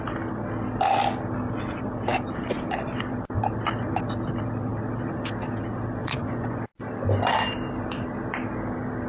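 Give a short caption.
Small bird's eye chilies dropping into a plastic blender jar: scattered light clicks and taps.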